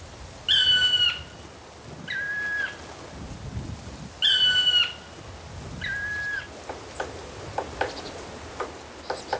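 Black woodpecker calling: four clear, level notes, one about every one and a half seconds. Near the end come a few short, light taps of its bill on wood.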